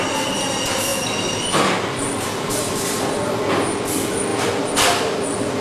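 Steady machine noise with several high whining tones, broken by a few short bursts of hiss, the loudest about one and a half seconds in and about four and a half seconds in.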